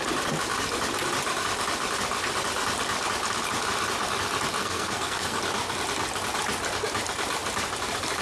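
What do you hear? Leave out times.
Backpack sprayer's pump running steadily with a fast, even rattle, while disinfectant hisses out of the spray wand.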